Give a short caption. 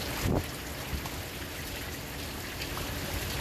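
Steady rain falling. Occasional sharp knocks come through it.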